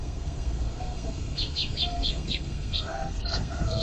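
Bird chirping: a quick run of five short high chirps about halfway through, with a few lower short calls scattered around it, over a steady low rumble.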